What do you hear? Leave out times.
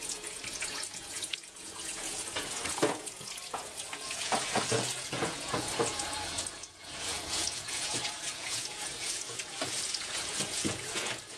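Water running and splashing unevenly.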